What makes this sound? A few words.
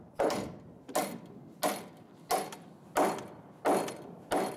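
hammer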